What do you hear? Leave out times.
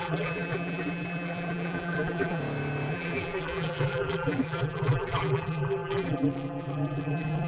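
Lotus Europa GT 1600's engine pulling hard at high revs, heard from inside the cabin.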